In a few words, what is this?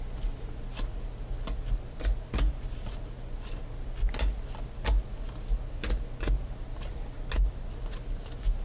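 trading cards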